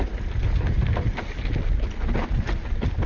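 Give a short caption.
Orange P7 steel hardtail mountain bike rattling and clattering over a rough dirt forest trail, with heavy low rumble from riding speed and many sharp knocks from roots and bumps.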